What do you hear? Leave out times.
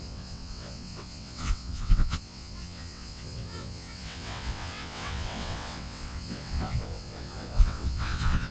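Camera being handled.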